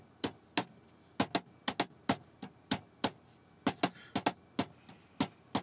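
A run of sharp percussive taps in an uneven rhythm, about three a second, kept up as a beat.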